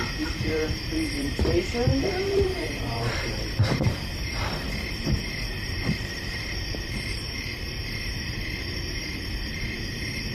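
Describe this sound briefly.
Night ambience: a steady high-pitched insect chorus.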